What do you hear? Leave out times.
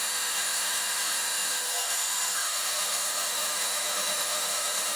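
Sieg X2.7L benchtop milling machine running an end mill into the side of a steel block under flood coolant. It makes a steady hiss of cutting and coolant, with the spindle motor's even whine underneath.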